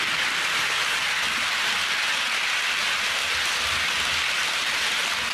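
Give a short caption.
HO scale model container train running on sectional track: a steady hiss from the wheels rolling on the rails, with a low motor hum underneath.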